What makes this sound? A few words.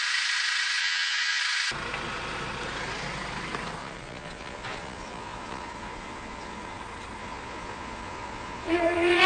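elephant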